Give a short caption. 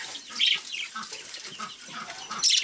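Flock of budgerigars chattering and chirping, many birds calling at once in quick high warbling chirps without a break.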